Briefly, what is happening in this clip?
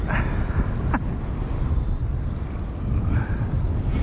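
Wind buffeting the microphone: a steady low rumble.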